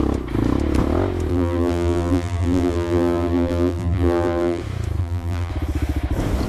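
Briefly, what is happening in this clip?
Honda CRF150L dirt bike's single-cylinder engine running hard and revving up and down as it climbs a slippery clay track, with clattering and scraping knocks throughout.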